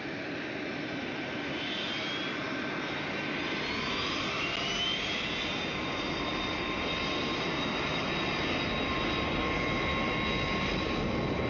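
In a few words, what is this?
jet engine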